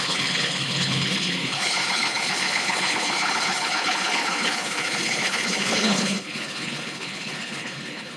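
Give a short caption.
LumberJack VSL305 wood lathe running with a bowl gouge cutting into a spinning oak and meranti bowl blank, a hissing, rasping cut over a steady motor hum.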